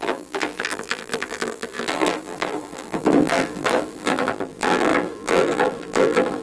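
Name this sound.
parrot beak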